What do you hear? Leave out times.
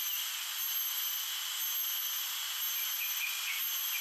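Steady, high-pitched drone of insects, cicadas, in the trees.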